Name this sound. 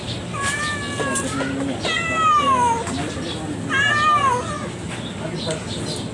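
cat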